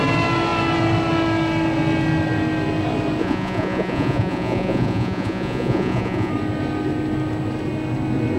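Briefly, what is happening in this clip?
Scale model Speed Canard's fuel-burning engine and propeller droning in flight as the model passes overhead.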